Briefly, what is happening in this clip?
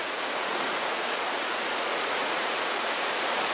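Water churning and rushing into a river lock chamber as the lock fills.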